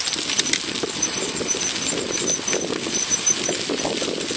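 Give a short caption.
A mountain bike rolling down a gravel road, heard from a handlebar-mounted camera: steady tyre and frame rumble over the gravel with wind noise on the microphone. A thin, high squeal comes and goes.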